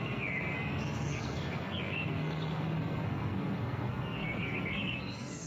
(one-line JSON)
{"title": "Cra., Bogotá, Colombia - Atmosphere Residential Complex Park Mallorca 2, Modelia, Fontibón", "date": "2021-05-18 04:30:00", "description": "4:30 a.m. Mono recording. Early morning atmosphere in a residential neighborhood park surrounded by lots of nature, leafy trees and green areas near a main avenue not very crowded at that time. Landscape with diverse bird songs, soft breeze and in the background sound of vehicles passing by (buses, trucks, motorcycles and cars). No sounds of people exercising or voices, no dogs walking.", "latitude": "4.67", "longitude": "-74.13", "altitude": "2549", "timezone": "America/Bogota"}